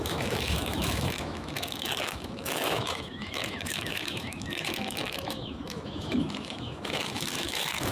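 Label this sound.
sizzling eggs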